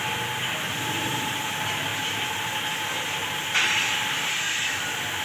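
Steady hissing noise with a faint steady hum-like tone, getting louder about four seconds in.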